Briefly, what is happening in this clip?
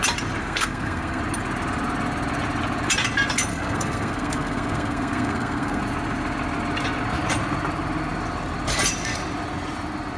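Tractor diesel engine running steadily.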